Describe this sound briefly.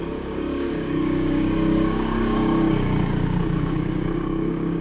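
A motor vehicle's engine going past.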